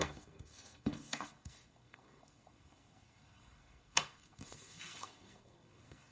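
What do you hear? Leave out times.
Handling of black cardstock and double-sided score tape: scattered rustles and clicks as the tape strip is pressed down with a bone folder.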